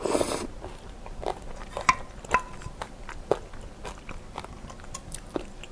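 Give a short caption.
Close-miked eating of spicy boneless chicken feet and bean sprouts: wet, sticky chewing with many small crunches and mouth clicks.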